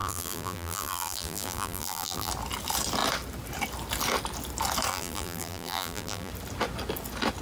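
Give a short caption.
Close-up chewing and crunching of crispy deep-fried chicken wing drumettes ('tulips'), with many irregular crisp crunches as the batter is bitten and chewed.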